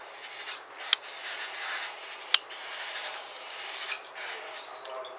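Cockatiel chick's raspy, hissing food-begging while being spoon-fed hand-feeding formula, with sharp clicks about half a second in and, loudest, about two seconds in.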